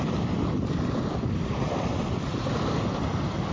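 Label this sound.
lake water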